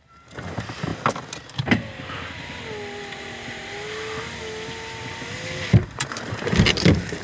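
Inside a parked car: a steady hiss with a faint, slightly wavering whine for a few seconds, then several sharp clicks and knocks near the end.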